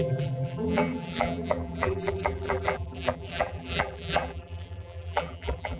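Chef's knife slicing green chilies on a wooden chopping board: a quick run of crisp cuts, about three or four a second, then a pause and a few more cuts near the end.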